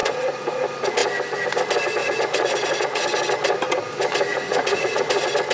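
HP Envy Photo 6234 inkjet printer printing its calibration page: the print mechanism runs steadily with frequent sharp clicks as the sheet feeds out.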